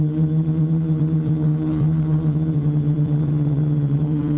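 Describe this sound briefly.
Electric motors and propellers of a multicopter heard from a camera mounted on the craft itself, close up: a loud, steady hum of several pitches that wavers slightly up and down as the throttle changes in flight.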